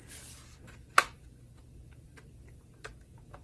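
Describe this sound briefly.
Plastic retaining clips of a laptop's base cover snapping loose as the cover is pried free around its edges.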